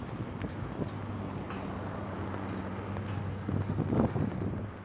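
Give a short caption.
Road traffic heard from a moving bicycle: cars and trucks going by close alongside.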